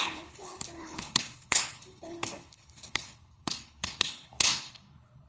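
Plastic action figures being handled: a string of sharp clicks and taps and a few short rustles, with a child's brief wordless vocal sounds in between.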